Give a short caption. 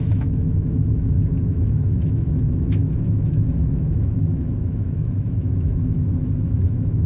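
Car driving along, a steady low rumble of engine and tyre noise.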